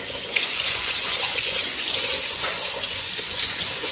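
Pull-down kitchen faucet running steadily, its stream splashing over fish fillets being rinsed by hand and into a stainless steel sink.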